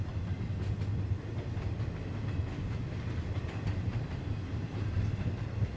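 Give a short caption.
Double-stack intermodal freight cars rolling past on steel wheels, a steady, low rumble of wheels on rail.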